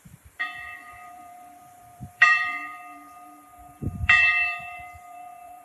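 Church bells hanging in an open stone bell gable, struck three times about two seconds apart. Each stroke rings on into the next.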